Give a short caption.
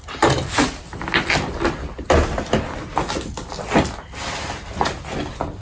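Footsteps scuffing and knocking over a cluttered floor.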